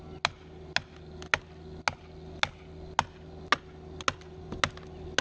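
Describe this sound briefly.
Sledgehammer driving felling wedges into the cut of a silver maple trunk.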